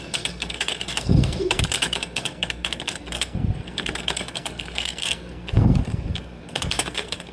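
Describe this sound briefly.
Fast typing on a cheap Chonchow membrane gaming keyboard, sold as having Cherry MX Blue switches: a dense run of loud, plasticky keycap clacks.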